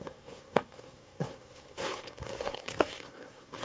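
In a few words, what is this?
plastic bag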